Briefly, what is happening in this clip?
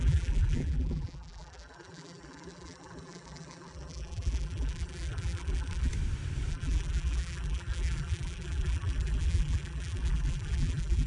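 Wind buffeting the microphone outdoors.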